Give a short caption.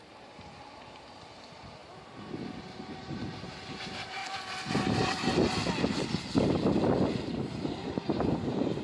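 Pro Boat Formula Fastech RC boat's brushless electric motor and plastic Octura propeller whining at speed, the pitch shifting as the throttle and load change.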